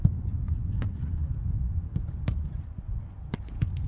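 Irregular sharp thuds and slaps, about seven in four seconds, from footballs being struck and caught in goalkeeper drills, over a steady low rumble.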